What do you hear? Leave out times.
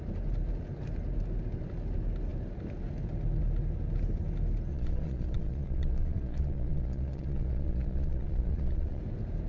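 Car driving across a rough grass field, heard from inside the cabin: a steady low rumble of engine and tyres on uneven ground.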